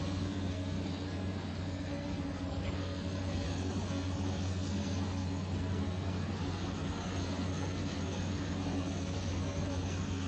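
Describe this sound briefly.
Liebherr PR 746 crawler dozer's diesel engine running steadily as the dozer pushes earth with its blade, a constant low drone.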